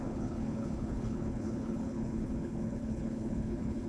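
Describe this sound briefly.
Steady low hum with a faint hiss of room noise.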